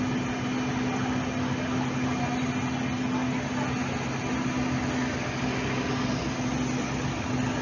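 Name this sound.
diesel engine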